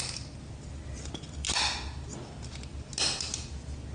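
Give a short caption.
Vosteed Raccoon folding knife's blade and crossbar lock snapping open and shut.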